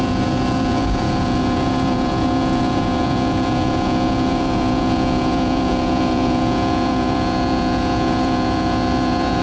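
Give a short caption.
Boeing 757-200's Pratt & Whitney PW2000 turbofan at takeoff thrust, heard from inside the cabin beside the wing: a loud, steady drone with several held whining tones over a constant rumble, through the takeoff roll, liftoff and climb-out.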